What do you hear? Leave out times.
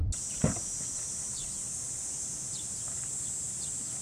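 A steady high-pitched chorus of insects, with a few short bird chirps, behind several knocks and clatters of camping gear being lifted out of a car's open boot.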